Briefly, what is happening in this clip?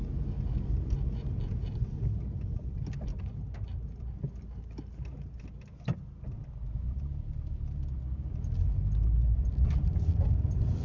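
Car driving on a wet street, heard from inside the cabin.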